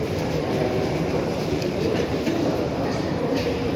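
Kazan metro train rumbling steadily beside the station platform, with passengers' footsteps ticking faintly over it.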